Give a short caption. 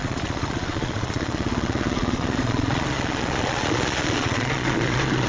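Quad bike (ATV) engine running under way, heard close from on board.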